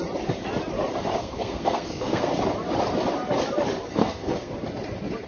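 Electric multiple unit (EMU) suburban train running, heard from on board: a steady rumbling noise with dense, irregular rattling knocks from the wheels and carriage.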